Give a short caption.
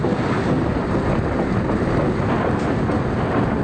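Motorstar motorcycle ridden at road speed, heard from a camera on the bike: its engine running under a loud, steady rush of wind on the microphone, with scattered light ticks.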